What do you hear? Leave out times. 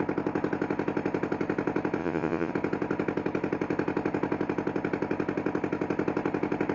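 Engine of a river boat running steadily underway, with a rapid, even chugging pulse.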